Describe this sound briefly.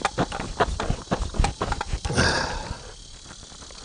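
A hand scraping and breaking loose dry slate, silt and clay from an earth bank.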